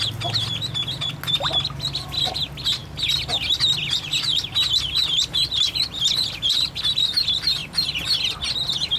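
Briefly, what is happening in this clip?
A crowd of ducklings peeping rapidly and continuously, many short high peeps overlapping.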